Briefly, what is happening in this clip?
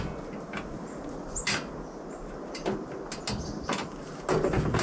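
Irregular small metal clicks and scrapes from a hand screwdriver fastening the metal front cover of a breaker panel.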